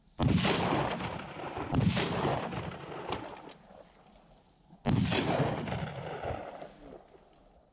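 Shotgun blasts: three loud shots, the second about a second and a half after the first and the third about three seconds later, with a fainter shot between the last two. Each shot trails off in a long rolling echo.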